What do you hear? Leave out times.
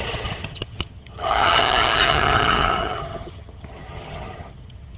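A man breathing deeply and audibly through a stretch.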